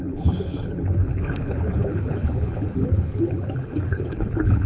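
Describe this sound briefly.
Underwater scuba-diving sound: a steady muffled low rumble of water and exhaled breathing bubbles.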